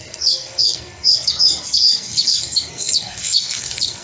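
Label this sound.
bird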